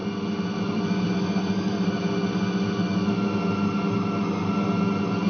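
Tabletop bowl cutter's electric motor running steadily, its blades spinning in the closed bowl to chop pork mince, ice water and egg into a fine sausage emulsion. A steady, even hum with a few higher whining tones over it.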